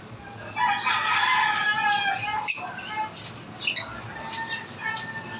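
A rooster crows once, a pitched call lasting about a second and a half, followed by sharp, shrill chirps from caged lovebirds, the loudest about halfway through.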